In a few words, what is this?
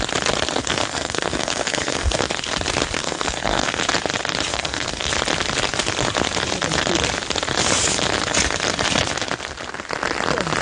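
rain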